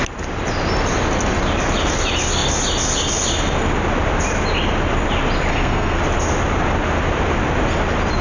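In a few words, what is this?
animal chirps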